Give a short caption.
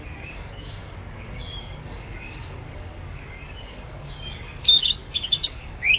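Caged cucak ijo (greater green leafbird) singing: three bouts of rapid, clear whistled notes that step down in pitch across each phrase. Scattered single high chips fall between the bouts.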